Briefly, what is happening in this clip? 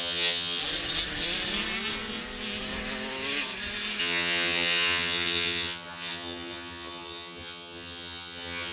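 Several small 65 cc two-stroke youth motocross bikes racing, their engines revving up and falling back over and over, with several overlapping whines rising and falling in pitch as the bikes pass.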